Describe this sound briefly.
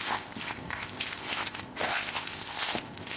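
Clear plastic wrapping crinkling in repeated bursts as packs of photo paper are handled and laid out, with short pauses between handlings.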